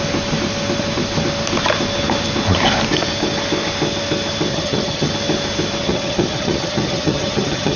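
Small model hot-air Stirling engine, built after Robert Stirling's 1816 design, running: its linkage ticks in a quick, even rhythm over a faint steady hum. A few sharper clicks come about one and a half to two and a half seconds in.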